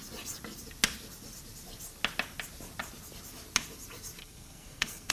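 Chalk on a blackboard while writing: faint, short, sharp taps and scrapes, irregularly spaced with pauses between strokes.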